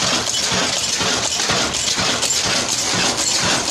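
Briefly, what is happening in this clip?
Diesel engines.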